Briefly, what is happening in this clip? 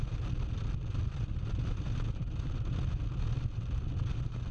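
Cruiser motorcycle running at steady highway speed: a constant low engine rumble mixed with wind rush over the microphone.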